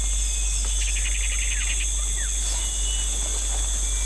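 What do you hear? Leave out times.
Tropical forest ambience.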